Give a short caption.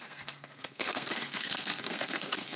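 Paper crinkling and rustling as a folded note wrapped around trading cards is unwrapped.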